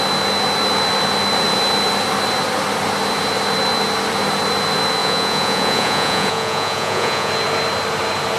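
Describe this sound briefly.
Bosch BGS21X320 bagless cylinder vacuum cleaner running steadily as its floor nozzle is pushed over a hard laminate floor: a rush of air with a thin high whine over it. A few times the sound shifts abruptly a little in level and pitch.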